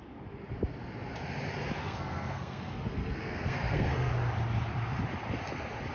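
Wind buffeting the microphone, building from about half a second in and easing near the end. Under it runs a low steady drone, with one sharp knock about half a second in.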